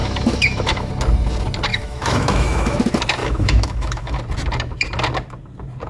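Irregular small clicks, taps and rattles of plastic toy vehicles being handled.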